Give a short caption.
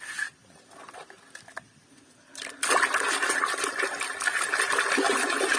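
Water sloshing and splashing in a basin as a hand scrubs a small plastic toy truck under muddy water. The first part is quieter, with a few faint clicks of the toy being handled.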